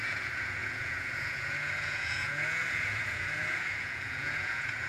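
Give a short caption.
Snowmobile engine running, heard from the rider's seat as the sled travels along a trail. Its pitch rises and falls again and again as the throttle opens and eases, over a steady hiss.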